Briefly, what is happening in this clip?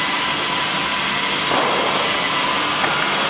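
Fimaksan multi-blade circular log saw running and ripping a log into boards: a steady, loud sawing noise, with a few sharp knocks of wood on the machine.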